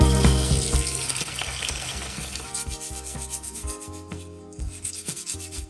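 Wooden bristle vegetable brush scrubbing a wet carrot over a basin of water, in quick repeated strokes that grow fainter.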